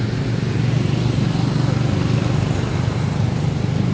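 Steady low rumble of a motor vehicle engine running, swelling slightly about a second in.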